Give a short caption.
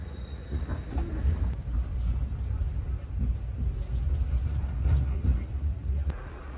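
Low, uneven rumble inside a stopped Amtrak passenger car, with passengers' voices faintly in the background.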